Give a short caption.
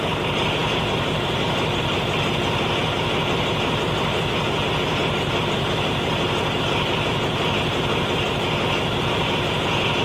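Alsthom AHK diesel-electric locomotive idling at standstill at close range: a loud, unchanging engine rumble with a steady hum.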